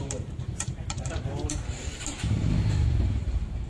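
Wooden chess pieces clicking against a wooden board and against each other: about five sharp, separate clicks in the first two and a half seconds. From about halfway through, a low steady rumble comes in underneath.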